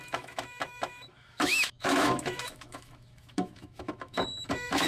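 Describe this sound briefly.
DeWalt 20V cordless drill pushing a bit up into the van's metal floor, starting and stopping in a string of short bursts with quieter gaps between. The stop-start running comes just before the battery is found dead.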